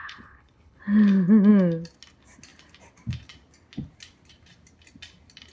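Jolly Jumper baby jumper's harness and spring clinking and clicking in a quick, uneven run of light ticks as the baby bounces on her feet on a wooden floor. A short wordless voice sound with a wobbling pitch comes about a second in.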